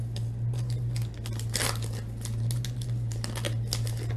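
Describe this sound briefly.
Foil wrapper of an Upper Deck Artifacts hockey card pack crinkling and tearing as it is ripped open by hand, in irregular crackles. A steady low hum sits underneath.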